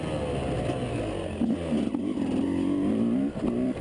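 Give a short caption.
Yamaha YZ250 single-cylinder two-stroke motocross engine, heard on board while ridden hard: the revs climb and fall again and again as the rider accelerates through the gears and rolls off.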